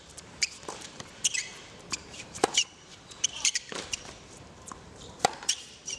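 Tennis rally on a hard court: a tennis ball struck by rackets and bouncing, as sharp irregular pops, with shoes scuffing and squeaking on the court surface between shots.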